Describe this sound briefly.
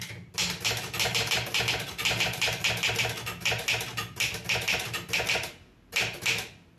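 Olivetti Studio 46 manual typewriter being typed on.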